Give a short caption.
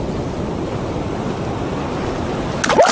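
Ocean surf rushing steadily.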